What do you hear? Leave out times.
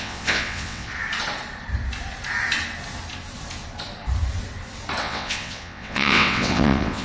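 Paint roller working over a ceiling, with a soft hiss and scattered taps and knocks of the roller, tray and ladder.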